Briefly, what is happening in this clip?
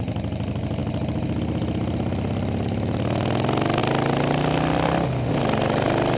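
Motorcycle engine heard from the bike itself.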